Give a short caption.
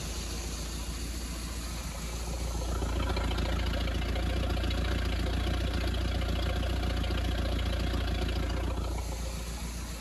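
180-horsepower MerCruiser sterndrive engine running steadily at idle, out of the water on a hose hookup.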